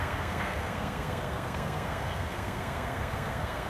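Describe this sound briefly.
Distant jet engines of a Boeing 757 on final approach, a steady low rumble.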